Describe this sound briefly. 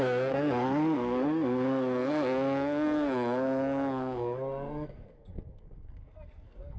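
Hillclimb dirt bike engine revving hard up a steep slope, its pitch rising and falling with the throttle.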